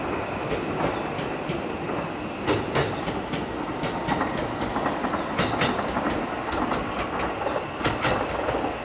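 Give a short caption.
JR West 521 series electric train pulling away.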